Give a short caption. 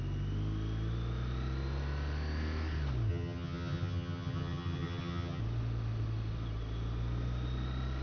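BMW RT touring motorcycle's boxer-twin engine under way, recorded from the bike with wind rumble on the microphone.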